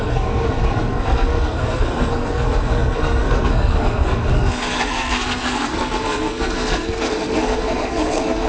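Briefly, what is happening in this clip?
Small electric motor and gearbox of a 1/12-scale MN128 RC Jeep whining steadily as it drives, with the tyres crunching over gravel and dirt.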